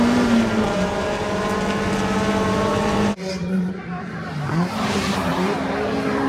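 Mazda MX-5 race car's four-cylinder engine running at high revs under acceleration, with a brief sharp break a little over three seconds in, after which the engine note dips and climbs again.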